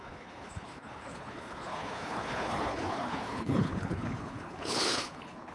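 Outdoor rushing noise that swells through the middle and fades again, with wind buffeting the microphone a little past halfway and a short burst of hiss about a second before the end.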